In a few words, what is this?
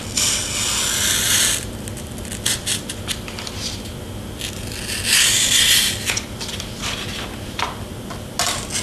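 craft knife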